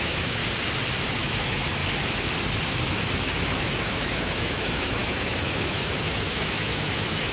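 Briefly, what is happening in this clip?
Torrential rain pouring down steadily onto pavement and steps in a dense, loud hiss.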